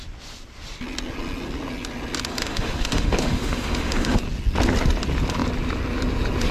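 Mountain bike rolling along a dirt trail: tyre noise with clicks and rattles from the bike over rough ground, and wind rumbling on the microphone. The sound gets louder about a second in, when a steady hum joins.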